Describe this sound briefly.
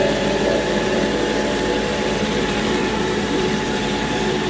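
Tractor engine running steadily while driving a rotary tiller through a field.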